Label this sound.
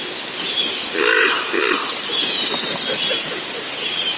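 footsteps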